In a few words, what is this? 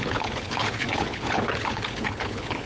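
horse hooves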